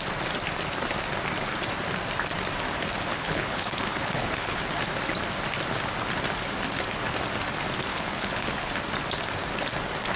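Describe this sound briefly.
Steady light rain falling on a wet paved path and into a shallow puddle, a constant hiss spotted with many small drop ticks.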